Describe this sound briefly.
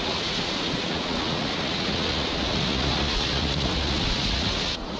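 Whitewater of the Upper Youghiogheny River rapids rushing and churning close to the microphone while a kayak runs the rapid.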